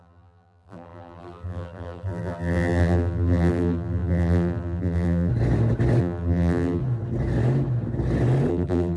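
Ford Mustang engine running through its exhaust and blipped repeatedly, about twice a second, from about a second in until it stops abruptly near the end. A mechanic has traced this engine's ticking to worn crankshaft and connecting rods.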